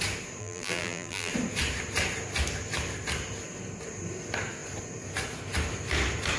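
Kitchen knife chopping rolled-up leaves on a cutting board: a string of faint, short taps as the blade strikes the board, roughly two a second at an uneven pace.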